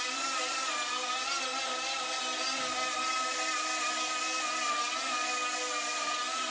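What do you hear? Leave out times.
Pneumatic grinder with a diamond-plated 36-grit disc running steadily as it scuffs the surface of a PLA 3D print, a steady whine whose pitch wobbles slightly as the disc bears on the plastic.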